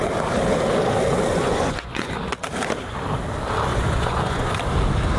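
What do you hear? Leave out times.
Skateboard wheels rolling across a painted outdoor court surface, a continuous loud rumble broken by several sharp clicks as the wheels hit cracks or the board knocks.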